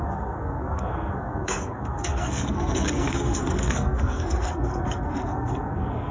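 Joss paper being handled and lit with a lighter in a stainless steel bucket: a sharp click a little under two seconds in, then a run of small crackles and paper rustles as the paper catches, over a steady low rumble.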